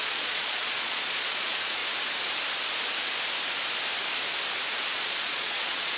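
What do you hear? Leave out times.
Whatcom Falls, a broad waterfall, pouring steadily: a loud, even rush of falling water, hissy and bright with little low rumble.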